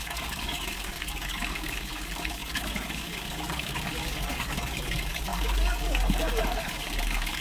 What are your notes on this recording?
A hidden drain close to the walking path of the street. First a continous flow of waste water then a sudden bigger wave. international city scapes - social ambiences and topographic field recordings